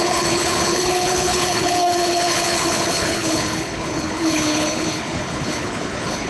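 Stainless-steel passenger coaches of a train passing close at speed: a steady rush of wheels on rail, with a ringing tone that slowly sinks a little in pitch. The noise eases somewhat about halfway through.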